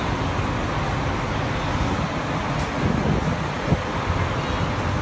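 Coach bus engine idling steadily with a low, even running sound, the doors closed and passengers aboard; a faint click about two and a half seconds in.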